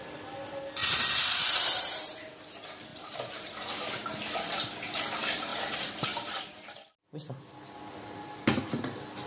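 Rice being rinsed in a rice-cooker pot under a running tap: running water and grains swishing in the pot, with a loud rush of water about half a second in. Near the end come a few knocks as the pot is handled at the cooker.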